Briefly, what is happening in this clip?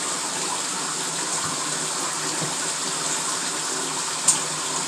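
Bathtub tap running steadily into a filling tub, with a few light clicks over it, the sharpest late on.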